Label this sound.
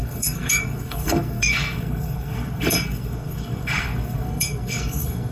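makeup containers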